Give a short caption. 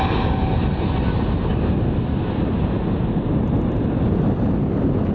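Boeing 777-300ER's GE90-115B turbofans at takeoff power during the takeoff roll, a loud steady rumble.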